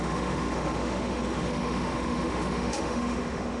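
Generator engine running steadily, a constant low drone with a faint steady whine above it. A single sharp click about three seconds in.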